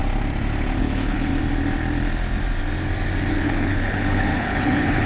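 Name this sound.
dirt bike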